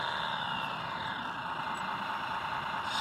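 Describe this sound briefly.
Radio-controlled Liebherr mobile crane model running while its boom and hook are worked.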